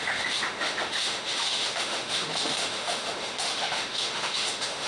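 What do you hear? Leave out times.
Shar-Pei puppies' claws and paws pattering and clicking on a hard wooden floor as they trot and scamper about.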